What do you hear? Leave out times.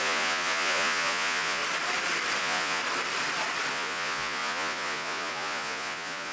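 Model train rolling along the layout's track.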